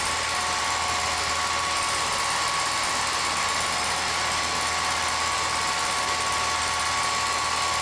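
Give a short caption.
Film projector running.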